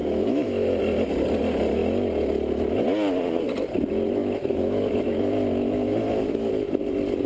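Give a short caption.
Dirt bike engine running under way on a rough trail, its revs rising and falling continuously with the throttle.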